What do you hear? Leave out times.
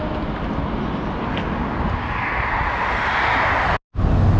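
Road traffic running past on a bridge, with wind buffeting the microphone.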